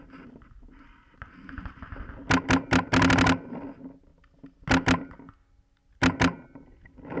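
Paintball marker firing right at the camera mounted on its barrel: a quick string of about five or six sharp pops about two and a half seconds in, then two quick pairs of shots a second or so apart.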